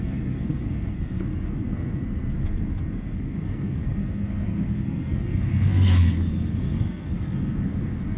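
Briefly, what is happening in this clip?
Car driving along a road, heard from inside: a steady low rumble of engine and road noise, with a few short louder rushes.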